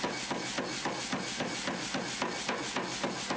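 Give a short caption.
Power hammer striking a red-hot mild steel bar in a V-shaped die with rapid, evenly repeated blows.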